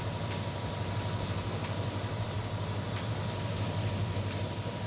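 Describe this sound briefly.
Passenger train running along the line, heard from inside a coach: a steady loud rumble of wheels on rails.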